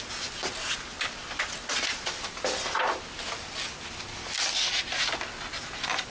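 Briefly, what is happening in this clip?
Scattered light clicks and knocks at an uneven pace.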